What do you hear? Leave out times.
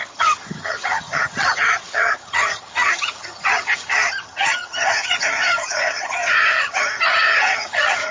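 A pack of beagles baying together on a running chase, many overlapping hound voices calling without a break. The calls are the hounds giving mouth as they run the track, with big full voices.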